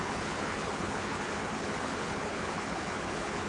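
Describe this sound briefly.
Steady rushing of water churned up by the car ferry MV Pont Aven's propellers as she pulls away from the berth, with a faint low hum of the ship's machinery underneath.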